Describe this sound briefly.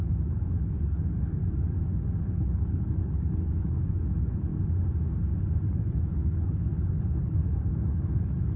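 Cabin noise of a Boeing 787-9 in flight: a loud, steady roar of engines and airflow.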